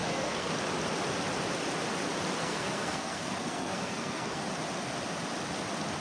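Shallow mountain stream rushing steadily over rocks and stones.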